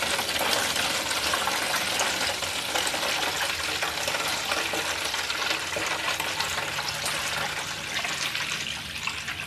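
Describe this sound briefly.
Old engine coolant pouring from a drain pan through a funnel into a plastic gallon jug. The liquid splashes steadily into the jug.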